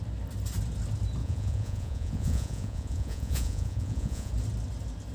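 Steady low rumble of a train, with a few sharp clicks.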